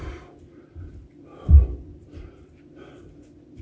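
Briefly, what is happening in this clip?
A man breathing hard from doing burpees.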